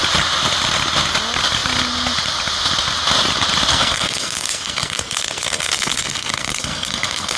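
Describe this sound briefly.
Ground fountain firework spraying sparks. It starts as a steady hiss.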